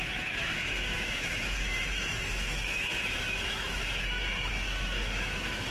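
Steady, low background noise of an outdoor kart race, with no distinct events: the general din around the track as small electric karts run past.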